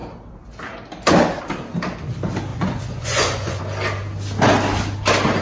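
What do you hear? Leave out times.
Hand tools clattering and knocking as they are sorted into an open tool bag: a run of irregular clicks and knocks.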